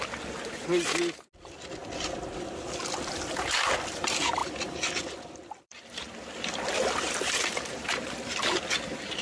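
Shallow stream running while a shovel digs stones and gravel from the streambed and tips them into a plastic tub, with scrapes and clatters, the loudest about three and a half seconds in.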